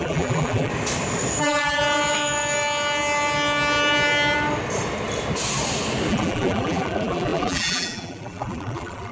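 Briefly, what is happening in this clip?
MEMU electric passenger train passing close by, its wheels rushing and clattering over the rails.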